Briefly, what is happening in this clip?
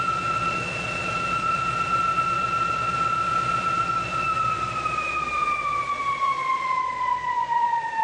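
DC drive motor and ReGenX generator test rig running with a steady high whine.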